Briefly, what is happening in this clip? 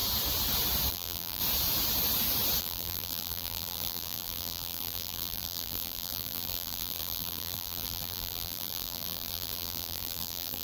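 A steady, high-pitched outdoor hiss with no separate sounds standing out.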